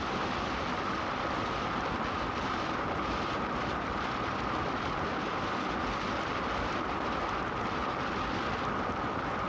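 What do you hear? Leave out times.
DN ice boat sailing at speed: a steady, loud rushing noise of its steel runners on the ice mixed with wind, with a steady high hum running through it.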